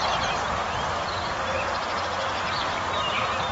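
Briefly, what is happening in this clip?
Small birds chirping and trilling on and off over a steady outdoor hiss.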